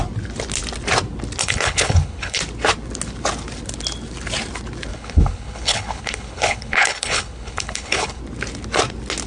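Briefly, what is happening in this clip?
Thick pink slime being poked and squished by fingers, giving sharp little pops and clicks.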